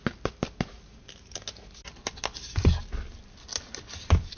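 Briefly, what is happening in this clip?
Gloved hands handling baked choux eclair shells on a lined baking tray: a quick string of small crackles and taps as the crisp shells are picked up and rubbed.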